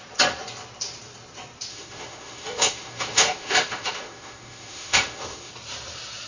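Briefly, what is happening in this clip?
Hand screwdriver driving a screw through a sheet-metal exhaust fan housing into the ceiling.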